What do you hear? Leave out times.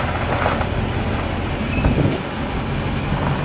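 Pickup truck engine idling steadily, a truck camper loaded on its bed.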